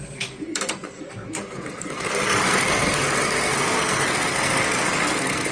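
ZSK multi-needle embroidery machine stitching. A few separate clicks come first, then about two seconds in it gets louder and runs on as a steady, fast mechanical noise.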